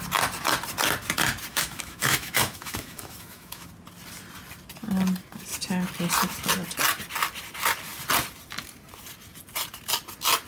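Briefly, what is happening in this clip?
Corrugated cardboard being torn by hand, strips ripped and peeled from its edge.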